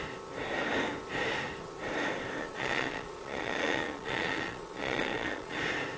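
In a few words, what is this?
breathing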